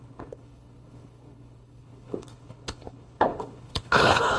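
A man drinking down a glass of somaek (beer mixed with soju), with a few small clicks from the glass and swallowing, then a loud breathy 'kyaa' exhale after the drink, starting about four seconds in.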